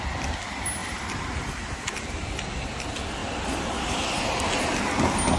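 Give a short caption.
Street traffic.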